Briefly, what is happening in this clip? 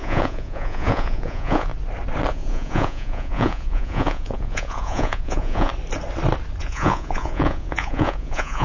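Close-up mouth sounds of a person biting and chewing frozen berries: dense, irregular crisp crunches that keep on without a break.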